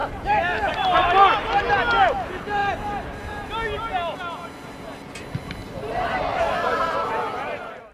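Several voices shouting across a soccer field during play, overlapping calls heaviest in the first couple of seconds and again near the end, over open-air field noise.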